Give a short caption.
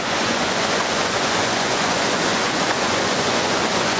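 Rushing water of a mountain waterfall and the stream tumbling over boulders below it: a loud, steady, even roar.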